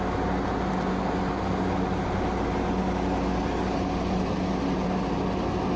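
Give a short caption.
Steady hum of a light rail car's electrical equipment with running noise, heard inside the driver's cab.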